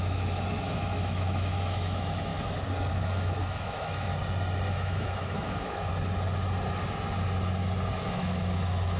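Rice combine harvester running steadily as it works through the paddy, a constant low engine drone with the rattle and hiss of its harvesting machinery.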